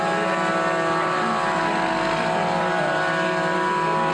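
Stunt truck's engine running at steady high revs, holding one even pitch, while the truck drives balanced on two side wheels.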